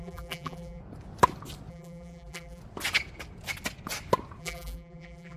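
Tennis rally on a hard court: a sharp, loud racket strike on the ball about a second in and another about four seconds in, each with a brief ringing ping. Shoes scuff and shuffle on the court surface in between.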